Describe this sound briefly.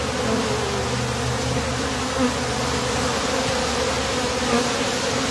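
A crowd of honey bees buzzing around the hive: a steady, continuous low hum of many wings. A few light knocks sound over it now and then.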